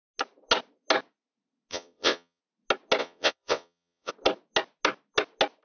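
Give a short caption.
Small magnetic balls snapping together with sharp clicks as strips of them are pressed onto a magnet-ball model: about twenty clicks, many in quick runs of two to four.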